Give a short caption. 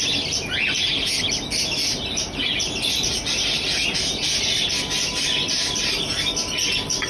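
Budgerigars chirping and squawking in a quick, unbroken run of short high calls.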